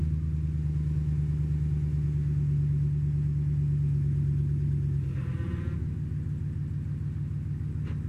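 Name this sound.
truck engine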